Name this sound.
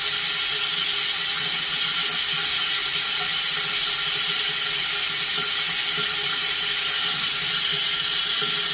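water tap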